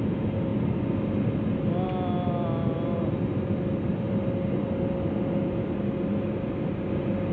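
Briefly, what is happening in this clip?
Airliner's turbofan engines running at climb power after takeoff, heard inside the passenger cabin: a steady rushing noise with a constant hum through it.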